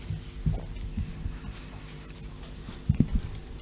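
A few soft, irregular low thumps over a steady low hum, with no speech.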